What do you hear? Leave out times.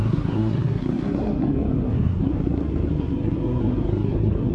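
Motorcycle running steadily at riding speed, its engine and the wind and road noise making a constant low drone.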